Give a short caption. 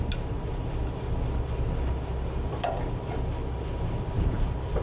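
A semi truck's diesel engine runs with a steady low rumble, with a few short clicks and knocks over it.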